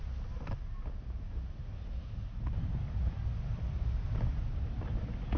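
Steady low roar of a powerful waterfall heard from a distance, mixed with wind rumbling on the microphone, and a few light footsteps on a dirt path.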